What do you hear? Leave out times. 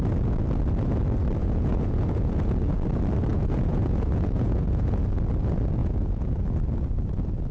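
Cabin sound of a mid-engined NSX V6 sports car at track speed: a loud, steady mix of engine, road and wind noise, with wind noise on the microphone.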